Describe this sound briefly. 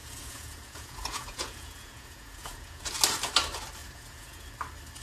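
Frozen gnocchi being picked off a tray and dropped into a pot of boiling water.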